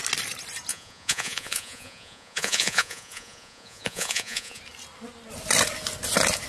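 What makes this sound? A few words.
hoe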